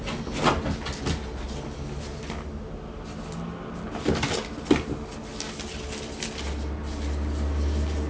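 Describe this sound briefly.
A wooden drawer being handled: knocks and bumps against its wooden frame, with rustling of bedding, a cardboard tissue box and paper banknotes being fingered.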